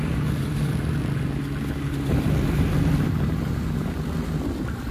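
Snowmobile engine running steadily, heard from the rider's seat.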